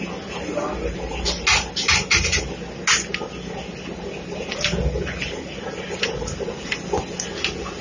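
Hot oil sizzling in a large iron wok as jilebi batter is piped into it and fries. A cluster of sharp clicks comes about one and a half to three seconds in, and another about four and a half seconds in.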